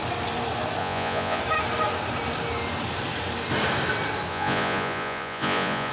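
Steel fence post roll-forming line running, the steel strip passing through the forming rollers with a steady machine noise. From about three and a half seconds in, a sharp knock comes roughly once a second.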